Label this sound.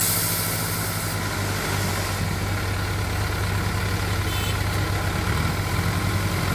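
dump truck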